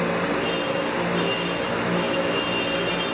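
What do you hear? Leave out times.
Haas TM-2 CNC toolroom mill running: a steady mechanical hum and whine over an even hiss.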